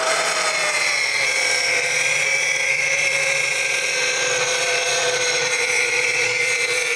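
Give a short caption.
Angle grinder with a 1/4-inch depressed-center aluminum-oxide wheel switched on.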